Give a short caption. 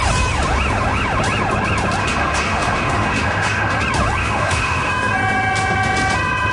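Police car siren on a fast yelp.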